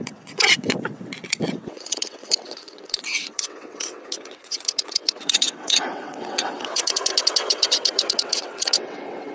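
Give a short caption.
Kitchen knife cutting vegetables on a wooden cutting board: irregular sharp taps.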